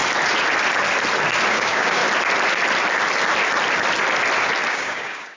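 Audience applauding in a hall, a steady clapping that stops abruptly near the end.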